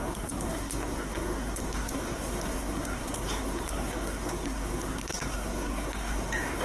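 Tabby kitten eating chicken and tuna cat food, with scattered chewing and biting clicks. The loudest cluster comes about five seconds in, and a few more come near the end.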